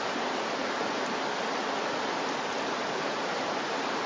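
Steady rushing outdoor background noise, even throughout, with a couple of faint ticks.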